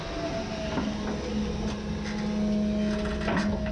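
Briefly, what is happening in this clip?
John Deere 210G excavator running under load, its engine and hydraulics giving a steady hum that strengthens as the loaded bucket lifts and swings.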